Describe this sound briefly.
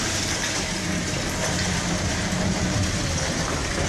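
Diesel engine of a Liebherr R 944 C demolition excavator running steadily as it works, with scattered crunching and clattering of broken concrete.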